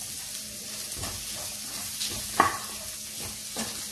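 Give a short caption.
Shallots, dried red chillies and curry leaves sizzling in hot oil in a pan while a spatula stirs them, with scattered scrapes of the spatula on the pan.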